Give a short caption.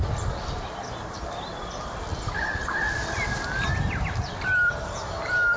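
Wild birds chirping and calling, with many short, quick notes, some sliding in pitch.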